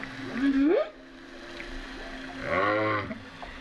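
Humpback whale calls recorded underwater. Just before a second in there is a rising whoop over a steady low hum. Around three seconds in comes a longer call with many overtones that arches up and falls back, and a short rising call follows near the end.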